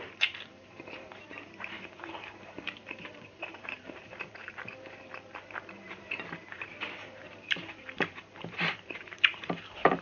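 Close-up chewing and mouth sounds of a person eating rice and grilled fish by hand: irregular wet clicks and smacks, with a few louder ones about eight and a half to nine and a half seconds in.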